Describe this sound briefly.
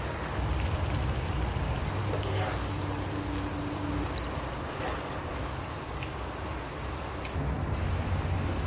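Pork and pig liver stew boiling hard in a frying pan on a gas stove, a steady bubbling hiss over a continuous low rumble.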